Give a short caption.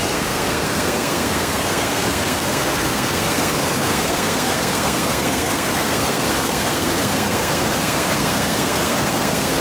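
Fast whitewater of a river near its springs, a steady, even rush of water.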